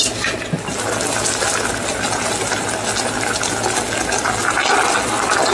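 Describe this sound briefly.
Sliced apples simmering in a pot of sugar, water and butter.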